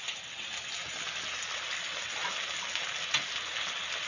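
Sliced hotdogs and ground meat frying in a wok: a steady sizzle with faint crackles, and a single light tap about three and a half seconds in.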